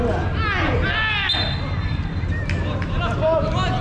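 Footballers shouting calls across an open pitch, with one sharp thud of a ball being kicked about one and a half seconds in.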